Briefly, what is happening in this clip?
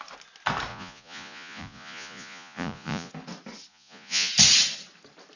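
Plastic drain pipe being handled and laid on crushed-stone gravel: irregular crunching of stones and knocks and scrapes of the pipe.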